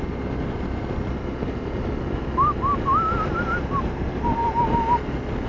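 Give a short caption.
A person whistling a short wavering tune over the steady wind and road noise of a BMW R1200RT motorcycle riding at speed.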